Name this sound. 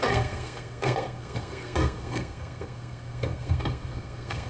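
wood and wrench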